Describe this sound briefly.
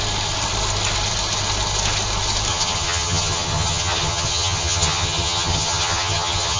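Steak sizzling in a hot pan: a steady, dense sizzle with fine crackling, over a low steady hum.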